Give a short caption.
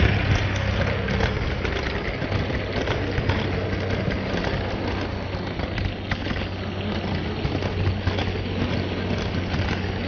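Lego 9V train rolling along plastic track, heard from on board: wheels rattling with frequent clicks over the rail joints, over a steady low motor hum.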